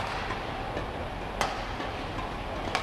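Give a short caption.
Rackets striking a shuttlecock in a doubles badminton rally.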